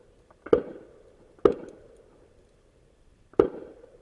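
A series of sharp knocks, five of them about a second or two apart at irregular spacing, each with a short ringing tail.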